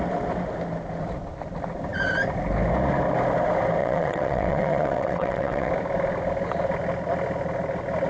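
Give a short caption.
Nissan Patrol's engine running at low revs as the SUV crawls over muddy, snowy ground, with a few sharp clicks.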